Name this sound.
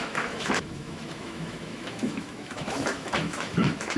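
sliding door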